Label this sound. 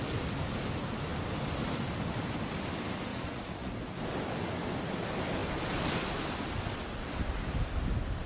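sea waves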